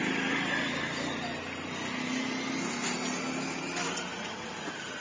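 Steady road-traffic noise with a low engine hum, mixed with indistinct voices.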